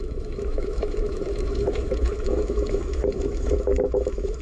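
Underwater sound picked up by a camera below the surface: a steady deep rumble with bubbling and crackling from exhaled scuba bubbles rising, with a few louder bubble bursts around three and four seconds in.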